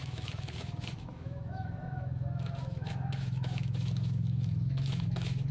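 Dried banana leaf rubbed in strokes against a piece of galih asem (tamarind heartwood) to polish it, a run of scrapes and small clicks, over a steady low rumble that grows louder about three and a half seconds in.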